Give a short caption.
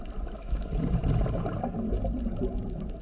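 Scuba regulator breathing underwater.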